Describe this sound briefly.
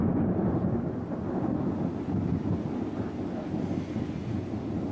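A thunderclap in a rainstorm.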